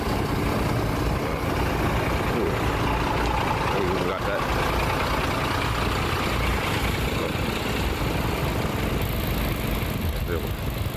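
Steady low rumble of a small motorbike engine running at low road speed, mixed with wind buffeting the microphone.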